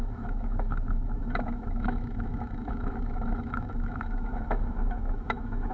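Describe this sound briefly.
Mountain bike riding over a rough dirt track, heard through a bike-mounted camera: a steady rumble with frequent knocks and rattles from the bumps.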